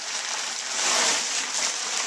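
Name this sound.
paper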